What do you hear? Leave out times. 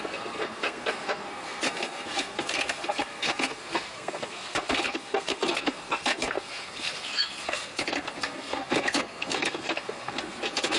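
Quick, irregular metallic clicks and clinks of a hand socket wrench and bolts as the running board's mounting bolts are threaded in and tightened.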